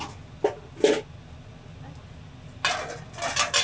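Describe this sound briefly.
Metal utensils clinking and knocking against thin aluminium cooking pots on a commercial gas range: a ladle and tongs strike the pots in about a dozen irregular, sharp clanks. A steady low hum runs underneath.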